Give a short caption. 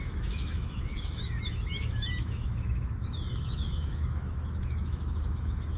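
Several songbirds chirping and warbling without a break, over a steady low rumble.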